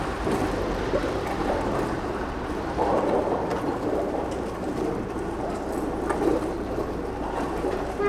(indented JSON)
{
  "title": "Décoration de Noël",
  "date": "2009-12-24 23:59:00",
  "description": "Orléans\nLe vent sengouffre dans les décorations de Noël : lamelles de plexiglass",
  "latitude": "47.90",
  "longitude": "1.90",
  "altitude": "114",
  "timezone": "Europe/Paris"
}